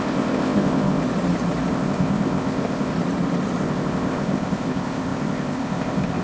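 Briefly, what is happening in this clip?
Heavy diesel engine running steadily at an even speed, heard from inside an excavator cab.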